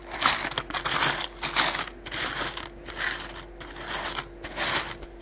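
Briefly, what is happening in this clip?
Plastic bag holding a parcel of rough opal being handled.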